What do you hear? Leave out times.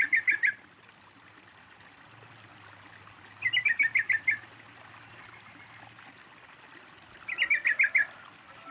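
Yellow-vented bulbul (trucukan) calling.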